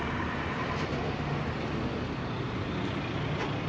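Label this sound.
traffic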